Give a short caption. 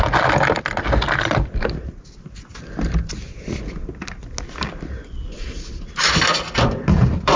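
Hand work with plastic sheeting and sheet-metal flashing: a utility knife cutting plastic sheeting away, with crinkling, scraping and knocks as the sheeting is pulled off and the metal fascia is handled. The sounds come in irregular spurts.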